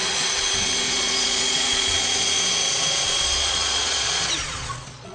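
Hitachi table-top miter saw running at full speed with a steady high whine as its blade trims a thin slice off the end of a wooden board. About four seconds in, the motor is released and winds down, falling in pitch.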